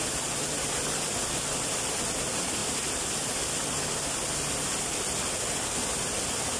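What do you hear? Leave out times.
A small waterfall, two thin streams falling from a rock wall and splashing into a shallow pool, gives a steady, even rush of water that is bright and hissy and does not change.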